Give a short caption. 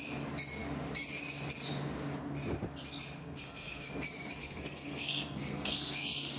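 Many small birds chirping and chattering almost without pause, with a few short rising chirps, over a steady low hum.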